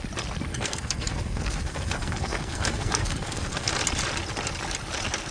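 Mountain bike rattling and rumbling over a rough, stony dirt track, tyres crunching on loose gravel, with a steady stream of sharp clicks and knocks from the bike.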